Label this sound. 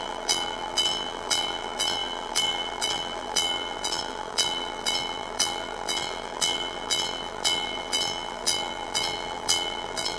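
crossing bell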